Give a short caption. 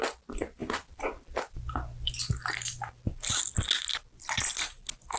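Biting and chewing sugar-coated sour candy up close.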